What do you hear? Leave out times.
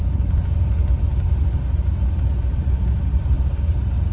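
Engine and road noise heard inside a moving car's cabin.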